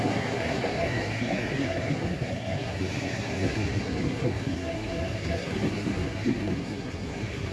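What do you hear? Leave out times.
Electric locomotive-hauled train of ÖBB passenger coaches rolling slowly past, with the wheels rumbling over the track.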